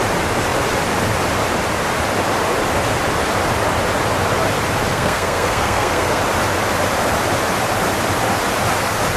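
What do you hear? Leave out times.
Water cascading down the stone walls of the 9/11 Memorial reflecting pool and splashing into the basin: a steady, unbroken rush.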